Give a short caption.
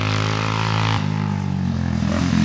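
Single-cylinder four-stroke engine of a 1981 Honda XL500 café racer running under load, heard from the rider's position on the bike, its note shifting as the throttle changes.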